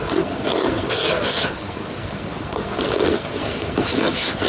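Close-miked eating sounds: a string of short, soft chewing and biting sounds.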